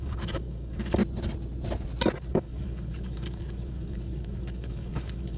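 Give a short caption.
Chef's knife chopping peeled tomatoes on a wooden cutting board.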